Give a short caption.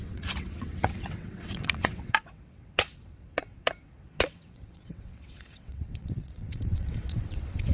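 Large knife chopping and prying the fibrous husk off a coconut: a long string of sharp cuts and knocks.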